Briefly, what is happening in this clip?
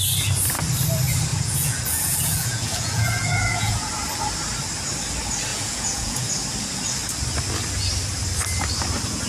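Outdoor ambience with scattered short calls.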